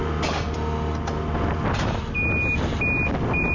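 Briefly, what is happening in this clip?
New Holland compact track loader (skid steer) running, heard from the cab with its engine and hydraulics droning steadily and a few clanks.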